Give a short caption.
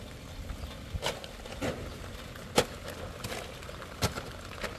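A handful of sharp knocks at irregular intervals.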